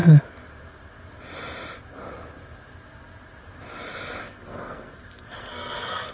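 A person breathing close to a microphone: four slow, hissy breaths roughly two seconds apart, with a short voiced vocal sound, falling in pitch, just under half a second in that is the loudest moment.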